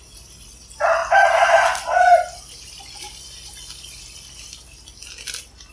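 A rooster crowing once, a cock-a-doodle-doo about a second and a half long starting just over half a second in. A few faint clicks and rustles near the end.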